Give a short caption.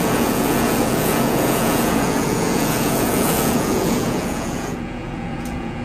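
Restaurant ambience: a steady mechanical hum.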